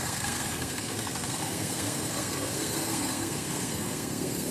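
Steady street traffic noise with motorcycle engines running.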